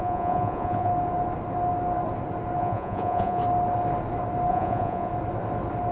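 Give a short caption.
Steady road and engine noise of a vehicle driving along a highway.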